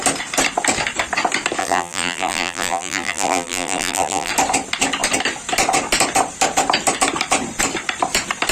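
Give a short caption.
Wooden mallet tapping a steel carving chisel into a wooden vase.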